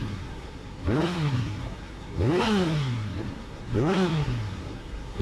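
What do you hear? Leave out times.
Honda CB1300 SuperFour's inline-four engine breathing through a Delkevic X-Oval titanium exhaust on a rolling-road dyno.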